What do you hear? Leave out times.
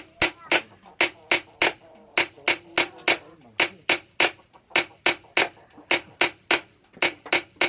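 Hand hammer tapping a copper band onto a knife handle against a steel flange used as an anvil.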